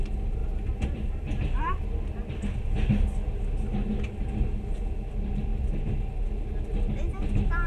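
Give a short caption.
Moving train heard from inside a carriage: a steady low rumble of wheels running on the rails.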